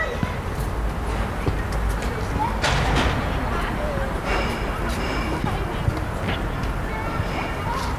Kleine Hamburger Str., Berlin, Allemagne - Children
Children playing at a soccer field, Zoom H6, MS microphone
28 February 2019, ~15:00